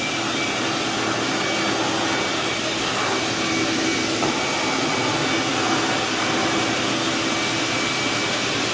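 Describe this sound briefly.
Craftsman 10-gallon, 6-horsepower wet/dry shop vac running steadily, a whine over a rush of air, as its floor nozzle is pushed across rubber floor mats.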